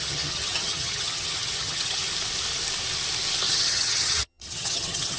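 Slices of smoked linguiça sausage sizzling steadily as they fry in a hot pot. The sizzle cuts out for a split second near the end, then carries on.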